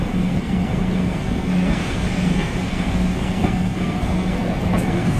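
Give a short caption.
Steady low hum over a background rumble.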